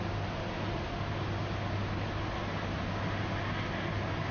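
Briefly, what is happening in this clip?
Hydroelectric power station machinery running: a loud, steady low hum with a few fainter higher tones over a dense rushing noise.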